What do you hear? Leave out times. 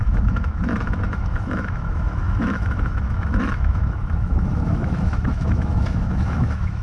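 Kawasaki KDX220's two-stroke single-cylinder engine running close to the microphone under changing throttle, its pitch rising and falling as the bike climbs a rocky trail, with frequent rattles and knocks from the bike over rocks.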